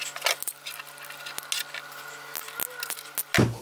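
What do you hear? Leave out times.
Hand tools and wire being handled on a tabletop: scattered light metallic clicks and clinks, with a couple of louder knocks.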